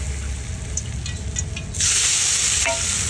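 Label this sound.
sizzling oil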